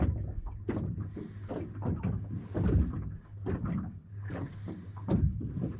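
Small waves slapping and knocking against the hull of a small boat on choppy water, in irregular splashy thumps about once or twice a second.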